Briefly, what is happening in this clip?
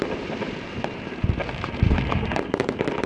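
Japanese star mine fireworks barrage: aerial shells fired and bursting in rapid succession, with many overlapping bangs and crackles.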